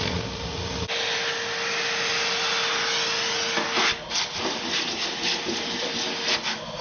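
Bench polishing machine running a loose cotton buffing wheel, a steady whir and hiss with a steady hum. From about three and a half seconds in comes uneven rubbing as the silver watch case is pressed against the spinning buff.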